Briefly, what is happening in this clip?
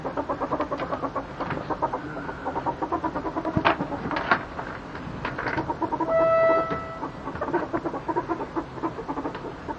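Ferrets dooking: a rapid, soft clucking chatter, the excited sound ferrets make at play.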